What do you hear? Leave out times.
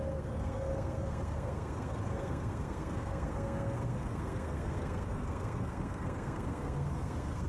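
Slow-moving CSX freight train: diesel locomotive rumble and rolling hopper and tank cars.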